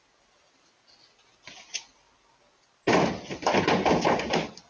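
A deer's hooves knocking and scrambling on a pickup truck's metal bed: a loud thump about three seconds in, a quick run of knocks for about a second and a half, then two more knocks near the end.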